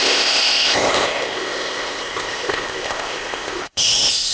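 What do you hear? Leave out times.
Electric abrasive wheel grinding and cutting steel: a small steel piece is worked against the spinning wheel in several separate passes that start and stop abruptly.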